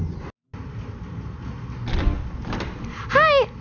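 A last knock on a plastic toy-house door right at the start, then the door being opened, with a swell of scraping noise and a low thud about two seconds in.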